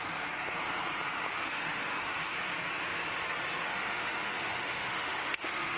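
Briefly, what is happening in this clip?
The electric blower of an inflatable bounce house running continuously, a loud, steady rush of air and motor hum.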